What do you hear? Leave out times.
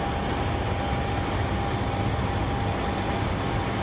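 Steady running noise inside the cab of a BDZ class 44 Škoda electric locomotive moving along the line, with a low hum underneath.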